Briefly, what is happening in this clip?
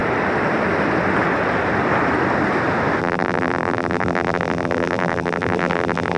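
Fast-flowing muddy floodwater rushing and churning in a steady, even wash of noise.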